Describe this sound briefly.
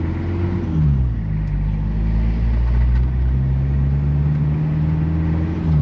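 Vehicle engine heard from inside the cab while driving.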